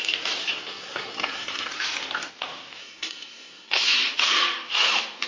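Motorcycle engine strip-down noises: a brief whir of a cordless power tool spinning off the coolant drain bolt, then clicks, scrapes and rubbing as coolant hoses and hose clamps are worked off and the engine-mount bolts are loosened, with several louder rasping sounds in the second half.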